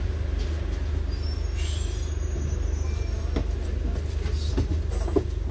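Double-decker bus engine rumbling steadily, heard from inside the cabin on the upper deck. A few light knocks and rattles come in the second half.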